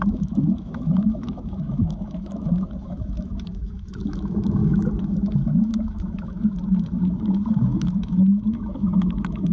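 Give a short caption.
Muffled underwater water noise around a snorkeler's camera: low, uneven gurgling and bubbling, with scattered faint clicks.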